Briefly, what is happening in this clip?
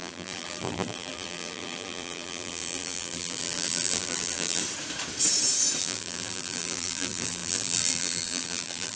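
A loaded freight train of open gondola wagons rolling past close by: continuous wheel-on-rail rumble and clatter, with a high-pitched squeal from the wheels at times.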